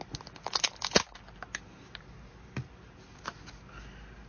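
Crinkling and clicking of Kinder Joy packaging handled by hand: a cluster of crackles about a second in, then scattered light clicks.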